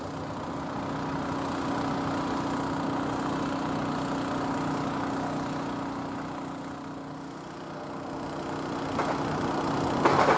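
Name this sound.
diesel engine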